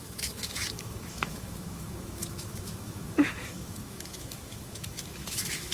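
Two puppies scuffling and playing on a concrete path: light pattering, scratching and leaf-rustling from their paws, with one short, sharp yip about three seconds in.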